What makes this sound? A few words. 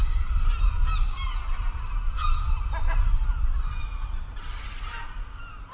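gull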